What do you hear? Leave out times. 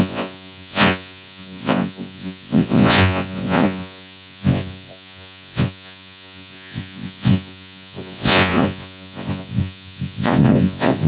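Irregular sharp knocks and thuds of onions being handled and put in place. There are about twenty knocks, some in quick clusters.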